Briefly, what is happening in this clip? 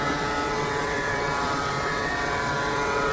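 Delta benchtop thickness planer switched on, its motor and cutterhead spinning up to a steady high whine.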